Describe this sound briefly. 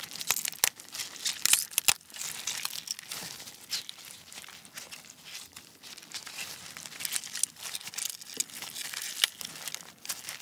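Soy-sauce-marinated raw crab (ganjang gejang) body being squeezed and pulled apart by gloved hands: wet squishing and shell cracking, with many sharp cracks and crackles.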